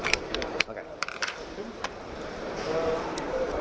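Sharp metallic clicks and clatter from the spring guide and parts being fitted back into the rear of a Silverback HTI airsoft sniper rifle's receiver during reassembly. There are several quick clicks in the first second and a half, then it goes quieter.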